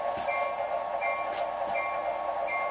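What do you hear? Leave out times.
Sound unit of a Flyer Chief Baldwin diesel switcher.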